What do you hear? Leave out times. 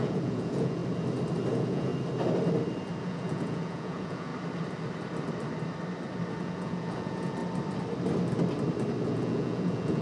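Kintetsu 1259 series electric train running between stations, heard from inside the car: a steady rumble of wheels on rail.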